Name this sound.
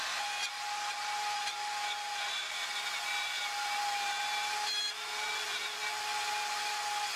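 CNC mill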